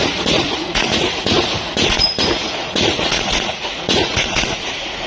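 Handgun firing a rapid string of shots, many in quick pairs (double taps), as a shooter works through a practical shooting stage.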